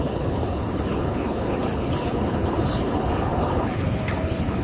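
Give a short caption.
Steady rushing of ocean surf breaking, with wind on the microphone.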